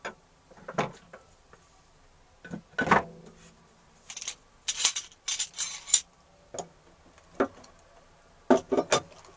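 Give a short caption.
Irregular knocks, taps and clatter of wooden pieces and hand tools being handled and set down on a workbench.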